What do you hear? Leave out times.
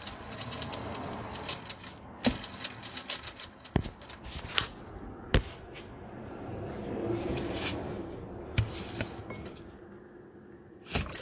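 Metal hand tools and engine pulley parts clicking and clinking as they are handled. There are scattered sharp clicks and knocks with quieter gaps between them, and quick runs of clicks a few times.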